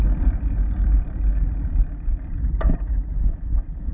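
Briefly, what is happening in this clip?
Steady low rumble of wind buffeting the microphone of a camera on a moving bike.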